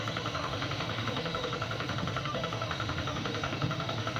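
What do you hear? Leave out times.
Small motor of a homemade mini water pump running steadily with an even, fast buzz.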